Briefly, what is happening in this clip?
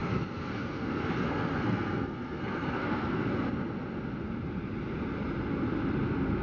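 Boeing 747-400's four jet engines running loud on the landing roll just after touchdown.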